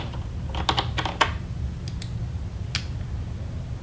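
Computer keyboard keys being pressed: a quick run of a few clicks about a second in, then a couple of single clicks later on.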